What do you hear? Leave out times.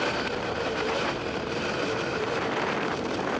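KTM XC-W two-stroke enduro motorcycle engine running under load, heard from the rider's helmet camera, its pitch rising and falling several times as the throttle is worked and gears change.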